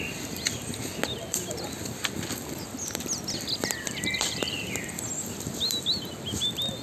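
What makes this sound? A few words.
fire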